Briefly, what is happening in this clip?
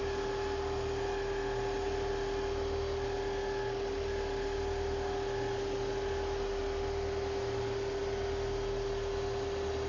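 Drum sander thicknesser running with a steady whine while an ash bow laminate clamped to a tapered sledge is fed slowly through to sand in its taper, with a vacuum cleaner running as dust extraction.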